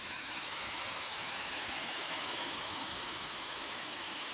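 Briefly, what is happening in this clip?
Air hissing steadily out of a Jeep Gladiator's off-road tyre through a dial-gauge tyre deflator on the valve stem, as the tyre is aired down for a sandy four-wheel-drive trail.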